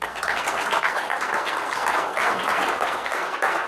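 Audience applauding. The clapping starts abruptly a moment in and holds steady.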